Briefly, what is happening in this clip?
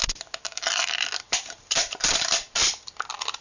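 Thin aluminium drink can being handled, bent and torn by hand: irregular clusters of sharp metallic crackles and clicks.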